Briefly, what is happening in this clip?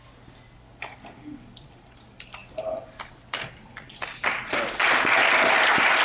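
Audience applauding.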